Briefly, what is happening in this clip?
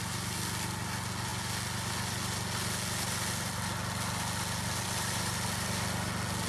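Vezdekos TS 1000 walk-behind brush mower's engine running steadily under load while the mower cuts dry weeds and brush.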